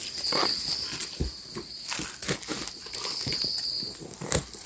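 Knife blade scraping and cutting soil off egg-stage Amanita mushrooms held in the hand: faint scattered scrapes and crackles. A high steady buzz comes and goes twice in the background.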